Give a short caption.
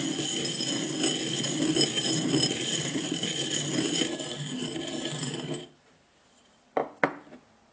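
Dry tea leaves being ground in a ceramic suribachi mortar with a wooden pestle: a few separate strokes.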